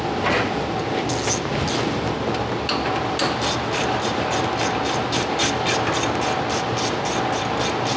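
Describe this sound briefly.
Scattered clicks and knocks of tools and metal parts being handled, over a steady hum.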